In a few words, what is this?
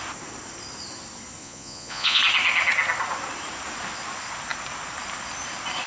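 bee-eater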